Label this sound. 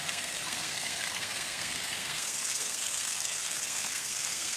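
stream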